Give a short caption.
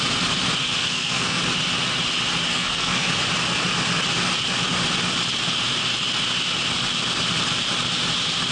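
Motorcycle engine running steadily at cruising speed, with wind rushing over the microphone of a camera mounted on the bike.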